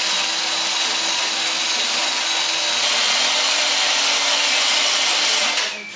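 Cordless drill spinning a wire cup brush against a steel lawnmower blade, a steady scouring hiss of wire on metal that stops about five and a half seconds in.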